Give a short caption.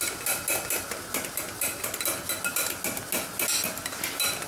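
Wire whisk beating dhokla batter in a glass bowl.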